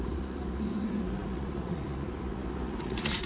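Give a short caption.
Hard metal clinks and knocks as an oil filter is set into a steel bench vise and tools are handled on a metal workbench, a few short clatters over a steady background hum.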